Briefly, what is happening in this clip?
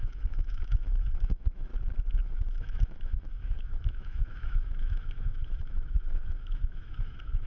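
Wind buffeting an action camera's microphone while a mountain bike rattles and clatters over a rough, rocky forest singletrack at speed, with constant knocks from the frame and components.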